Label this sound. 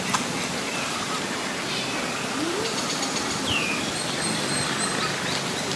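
bird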